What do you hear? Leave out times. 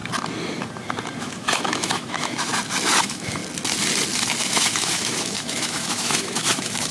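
Bubble wrap crinkling and crackling as a small folding knife is slid out of its box and unwrapped.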